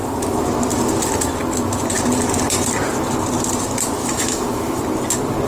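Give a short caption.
Hyacinth macaw eating a peanut butter cookie, its beak biting and crunching off pieces in a long run of irregular small crisp clicks and crumbles.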